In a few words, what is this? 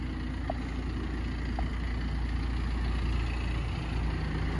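car engine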